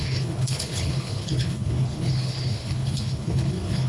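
Scattered light clicks and taps from hands and tools handling parts at the front of a car engine. The sharpest click comes about two-thirds of a second in, and a steady low hum runs underneath.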